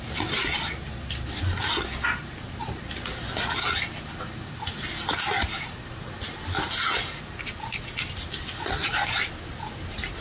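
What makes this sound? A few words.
playing cards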